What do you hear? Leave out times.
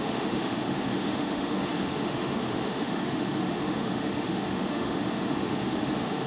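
Model-painting spray equipment running.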